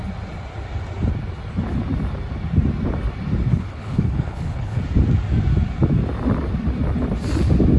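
Wind buffeting the microphone: an uneven, gusty low rumble that swells and falls.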